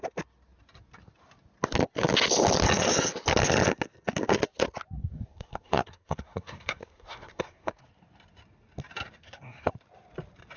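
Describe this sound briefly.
Roof tiles being worked loose and shifted against each other: two loud, harsh scraping passes.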